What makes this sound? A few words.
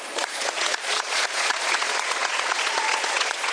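applause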